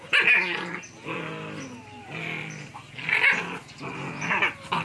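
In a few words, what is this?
animal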